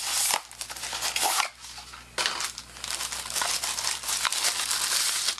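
Cardboard box packaging of a flat iron being opened and handled: irregular crinkling and rustling, with a short lull about two seconds in.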